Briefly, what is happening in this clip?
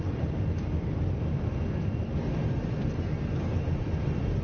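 Jet airliner's engines and wheels heard from inside the passenger cabin as it rolls along the ground: a loud, steady low rumble.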